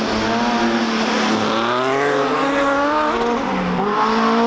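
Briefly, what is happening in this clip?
Rally car engines being driven hard on an ice track, revving high, climbing through the gears and dropping on each lift, again and again as the cars slide through the corners.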